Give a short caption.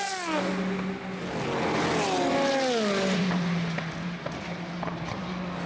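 Morgan-Nissan LMP2 prototype's V8 racing engine at speed on track. Its note drops in pitch again and again.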